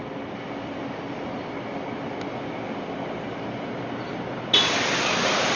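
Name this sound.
water park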